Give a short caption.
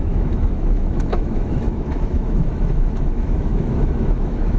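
Jeep Grand Cherokee driving on a desert dirt road, heard from inside the cabin: a steady low rumble of engine and tyres, with two faint clicks from the body.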